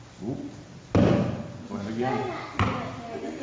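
Hockey stick and puck: one loud sharp knock about a second in, then a smaller knock near the end, each echoing in a large room. Murmured voices fill the gap between them.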